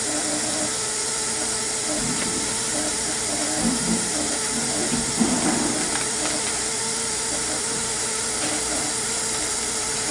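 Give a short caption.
Steady hiss of CO2 gas escaping as a foil multi-layer sample bag is pressed empty.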